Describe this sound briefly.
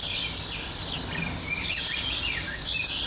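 A domestic cat eating wet food, a steady run of small wet chewing and smacking clicks, with a few faint bird chirps over a low outdoor rumble.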